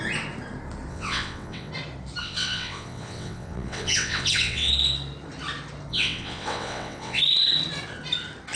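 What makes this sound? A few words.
budgerigar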